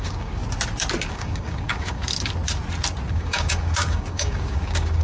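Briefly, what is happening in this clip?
Hand ratchet and socket clicking and scraping in irregular short bursts, with metal clinks, as the nuts holding a Honda B18C engine's valve cover are loosened and taken off.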